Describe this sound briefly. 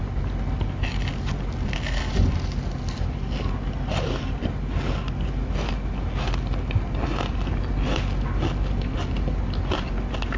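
Frozen ice coated in matcha powder being bitten and chewed: irregular sharp crunches and cracks of ice between the teeth.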